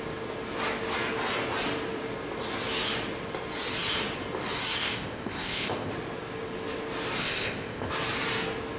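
Chalk scraping across a blackboard in a series of short drawing strokes, about a dozen, with a few sharp taps as the chalk meets the board, the sharpest near the end.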